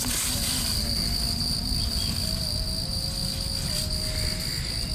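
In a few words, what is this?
insect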